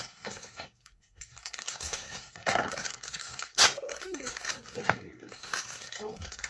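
Thin plastic blind-bag packaging crinkling and rustling as it is pulled open and handled, in irregular crackles with a few sharper, louder ones a little past the middle.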